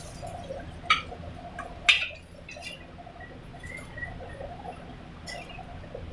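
Metal spatula scraping and knocking against a steel wok as fried noodles are scooped out onto a plate, with two sharp clanks about one and two seconds in and a few small squeaks of metal on metal, over a steady low rumble.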